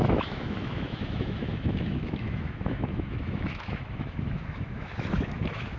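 Wind buffeting a low-mounted action-camera microphone, with choppy lake water splashing and slapping around the camera; a louder splash comes about half a second in as the kiteboard skims past.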